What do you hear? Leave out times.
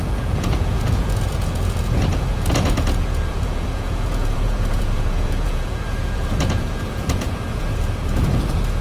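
Inside a Scania Enviro400 double-decker bus on the move: a steady low engine and road rumble with scattered rattles and knocks from the bodywork.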